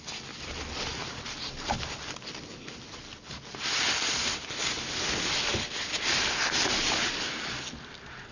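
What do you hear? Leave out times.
Close-miked rustling of a hairdresser's cloth cutting cape being draped and adjusted around the neck, in repeated soft swells of fabric noise with a few faint clicks.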